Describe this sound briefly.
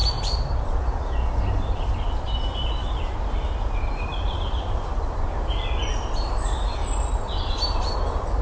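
Outdoor meadow ambience: wild birds give scattered short chirps and calls throughout, over a steady low rumble and hiss.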